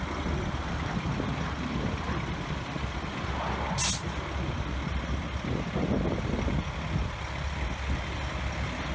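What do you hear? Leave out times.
Fire engine's diesel engine running at a low idle as the truck rolls slowly and stops.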